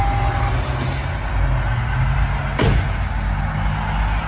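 A 2022 Toyota Tundra's door opening and its power running board dropping down, giving one loud clunk about three seconds in over a steady low hum.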